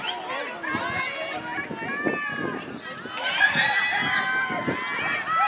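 Several high voices of field hockey players and spectators shouting and calling over one another, louder from about three seconds in, with a few sharp clicks among them.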